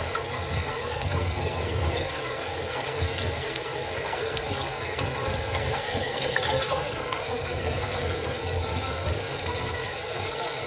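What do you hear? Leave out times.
Water running steadily from a kitchen tap into a stainless steel sink.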